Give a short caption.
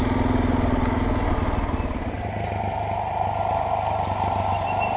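Suzuki DR650's single-cylinder four-stroke engine running under way.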